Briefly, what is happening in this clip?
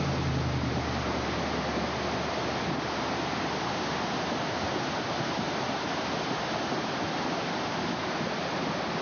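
Swollen river in flood, its churning floodwater rushing past in a steady, unbroken roar.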